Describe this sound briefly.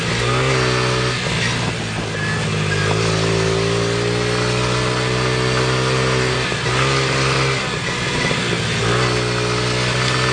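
Dirt bike engine revving up and down as the bike is ridden along a bumpy dirt trail.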